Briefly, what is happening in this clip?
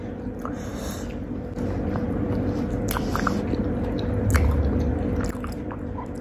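Close-up eating sounds: biting and chewing crispy fried chicken in gulai curry sauce, with scattered sharp crunches and clicks, under a faint steady hum.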